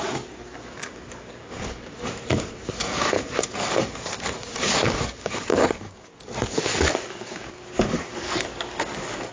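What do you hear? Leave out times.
Cardboard box being jumped on and crushed: a run of irregular thumps with crinkling and tearing of the cardboard.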